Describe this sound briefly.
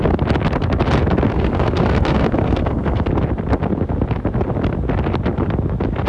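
Wind buffeting the microphone from a moving vehicle, a loud, fluttering rush, with road noise under it.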